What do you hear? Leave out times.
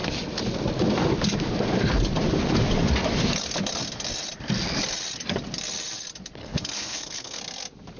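Wind buffeting the microphone and water rushing along a small sailboat's hull as it comes about in gusty wind, with scattered knocks and rattles from the rigging and lines.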